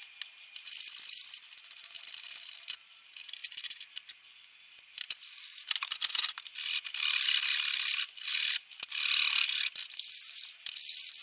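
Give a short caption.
A metal hand file rasping back and forth on the wooden tote of an old hand plane, stripping the old finish. It comes as runs of hissy scraping strokes broken by short pauses.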